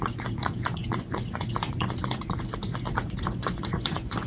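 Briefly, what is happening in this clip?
Two young tabby cats lapping milk from plastic bowls.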